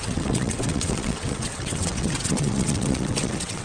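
Wind buffeting the microphone: a loud, uneven low rumble, with scattered sharp clicks and taps over it.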